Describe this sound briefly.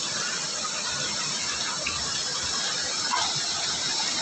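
Steady high chirring of insects over the running water of a shallow rocky river.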